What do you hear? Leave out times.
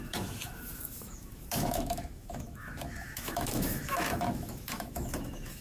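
Crows cawing a few times, with scattered sharp clicks and knocks between the calls.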